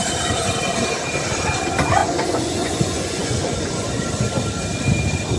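BR Standard Class 7 Pacific steam locomotive 70000 Britannia rolling slowly past at close range: a steady rumble of wheels on rail, with thin, high wheel squeal and a single clank about two seconds in.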